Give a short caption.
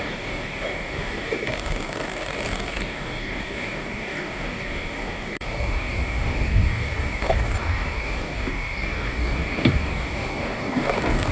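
Night insect chorus, a steady high chirring.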